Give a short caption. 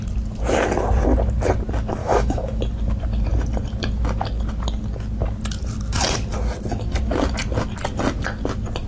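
Close-miked eating by hand: crunching and chewing of fried fish and wet, squelchy mouthfuls of water rice (panta bhat).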